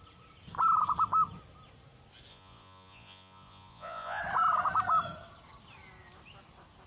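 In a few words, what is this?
dove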